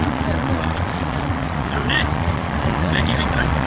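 Open-air background: a steady low rumble with faint distant voices, and a few short high chirps about two seconds in and again around three seconds.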